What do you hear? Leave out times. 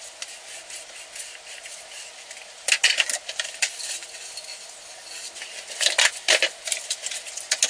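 Scattered clicks and knocks from a broom sweeping a tiled floor and a domed plastic litter box being handled.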